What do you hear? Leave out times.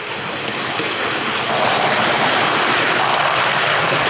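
Hornby 00 gauge Battle of Britain class 4-6-2 model locomotive and its six coaches running on the layout track: a steady rushing rattle of wheels on rail.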